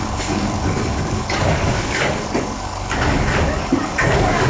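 Comforter rolling and packing machine at work. There is a low mechanical rumble with irregular clunks and rustles as a duvet is rolled and pushed into a plastic sleeve.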